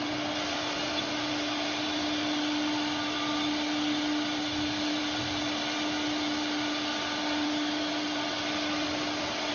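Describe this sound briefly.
CNC router spindle running at a steady high pitch as its bit carves relief into a wooden panel.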